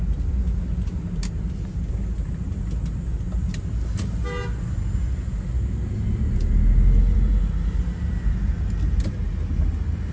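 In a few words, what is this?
car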